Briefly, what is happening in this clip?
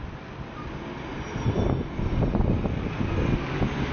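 Road traffic on a city street: cars, vans and a truck passing one after another.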